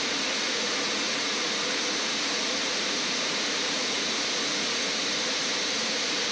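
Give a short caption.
Boeing 747-400's air-driven hydraulic pumps running hard on ground pneumatic air while the landing gear is swung, a loud steady rushing whine.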